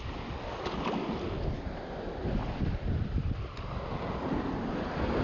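Sea waves washing and breaking against a rocky shoreline, with wind buffeting the microphone in a low rumble.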